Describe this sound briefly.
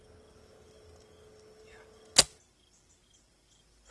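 A bow fires an arrow into a hog.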